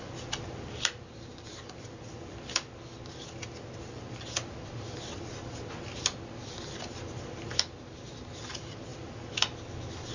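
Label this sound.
playing cards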